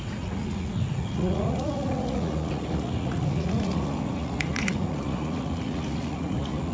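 Cats feeding, one giving a single drawn-out call that rises and falls about one and a half seconds in, over a steady low hum, with a few sharp clicks around four and a half seconds in.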